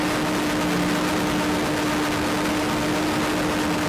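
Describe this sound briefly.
Steady mechanical hum with one constant tone, over an even hiss.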